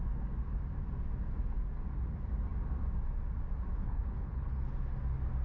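Steady low rumble inside a moving car's cabin: tyre and road noise with engine hum as the car cruises along.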